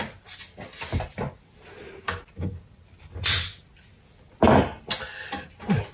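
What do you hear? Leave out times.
Intermittent handling noise of antenna assembly: the coax cable and black plastic cable clips rustling, clicking and knocking against the aluminium boom.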